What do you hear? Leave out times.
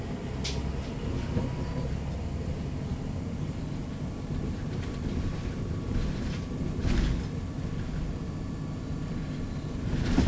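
MAN NG 313 articulated city bus's diesel engine and ZF gearbox under way. The engine rumbles and a gearbox whine rises as the bus pulls away.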